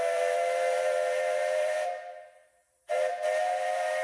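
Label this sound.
steam whistle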